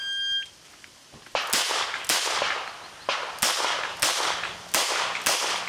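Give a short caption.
Revolver fired in quick pairs and strings of shots.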